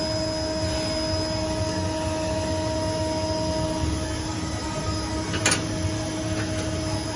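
Steady low hum with a few held tones, and one sharp click about five and a half seconds in as the bottle holder is handled on the screen printing machine's metal frame.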